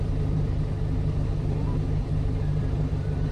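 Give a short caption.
A small truck's engine idling while stopped, heard from inside the cab: a steady low hum with no change in pitch.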